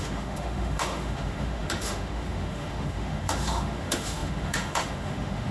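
A steel ladle stirring mutton curry in a metal karahi, clinking against the pan about six times at uneven intervals over a steady low hum.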